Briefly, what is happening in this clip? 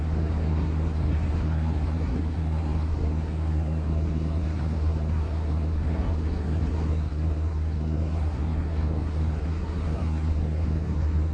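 Steady drone of a Cessna 172's piston engine and propeller, with wind rushing over the microphone.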